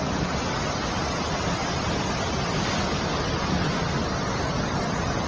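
Steady rushing noise of floodwater pouring through a flooded street.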